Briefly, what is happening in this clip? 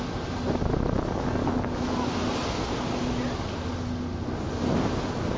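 Passenger ferry under way: wind buffeting the microphone and water rushing past the hull over the steady drone of the ferry's engine.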